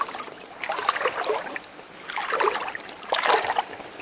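Water sloshing and splashing in a shallow river under wading footsteps, coming in irregular surges about once a second.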